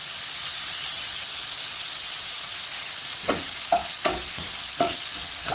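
Button mushrooms sizzling as they fry in hot olive oil in a pan. A little past halfway, a wooden spatula starts stirring them, making several quick scraping strokes.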